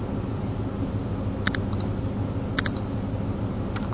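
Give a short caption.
Computer mouse clicking.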